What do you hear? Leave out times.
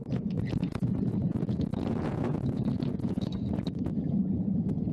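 Muffled underwater noise through a camera in a waterproof housing: a steady low rumble with many scattered clicks and crackles.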